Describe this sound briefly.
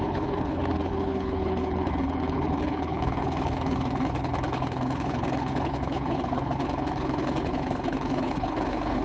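Royal Enfield Himalayan's single-cylinder engine running steadily while the bike is ridden through traffic, its pitch rising and falling a little with speed, over a steady rush of road noise.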